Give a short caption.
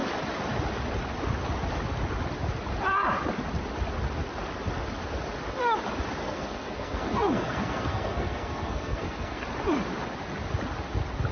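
Shallow river rushing steadily over stones.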